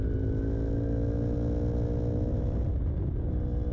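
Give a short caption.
Sport motorcycle engine heard from an onboard camera at racing speed. Its note falls as the bike slows for corners and climbs steeply under acceleration, with breaks in the climb at upshifts. Wind buffets the camera microphone throughout.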